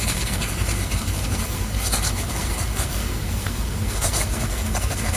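Fine-nibbed fountain pen scratching faintly across grid paper in short, irregular strokes as words are handwritten.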